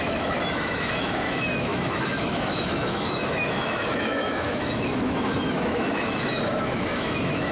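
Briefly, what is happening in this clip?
Double-stack intermodal container cars of a fast freight train passing close by: steel wheels rolling and clacking over the rail joints in a steady, even rhythm.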